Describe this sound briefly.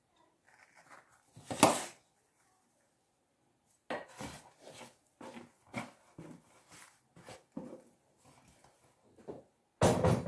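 A plastic tub knocking on a tabletop and hands working soft yeast dough on a floured surface: scattered knocks, thuds and rubbing.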